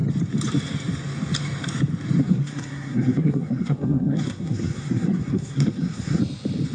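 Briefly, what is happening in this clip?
Police body-camera audio: steady rumbling and rustling from clothing brushing the microphone and freeway traffic, with scraping and clatter of handling at the open door of a police car.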